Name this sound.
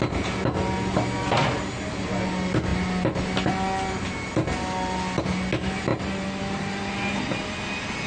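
meat cleaver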